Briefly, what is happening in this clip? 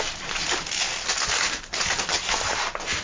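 Plastic sheeting rustling and crinkling as it is handled and pressed against the van's metal roof with masking tape, in irregular bursts.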